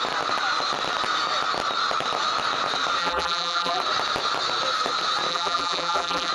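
Fireworks display crackling in a dense, rapid stream of small pops over a steady hiss.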